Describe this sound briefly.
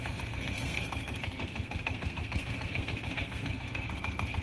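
Single-cylinder diesel engine of a homemade three-wheeled cargo vehicle chugging with a fast, even beat.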